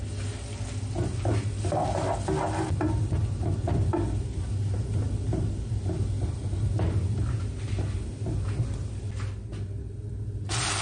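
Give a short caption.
Minced garlic frying gently in oil in a nonstick pan, stirred with a wooden spatula.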